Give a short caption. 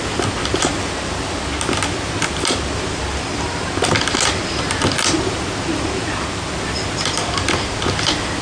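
Guinea pig drinking from the metal spout of a cage water bottle: sharp, irregular clicks, some in quick clusters.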